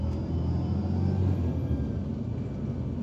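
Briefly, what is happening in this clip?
Ride noise inside an Iveco Urbanway 18 GNV articulated natural-gas city bus under way.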